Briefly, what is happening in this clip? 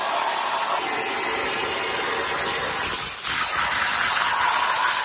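CNC plasma cutter cutting a design out of steel sheet: a steady hiss of the cutting arc and its air jet.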